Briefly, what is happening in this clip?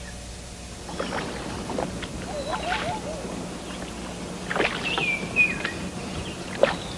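Oars of a small wooden rowboat dipping and pulling through calm water.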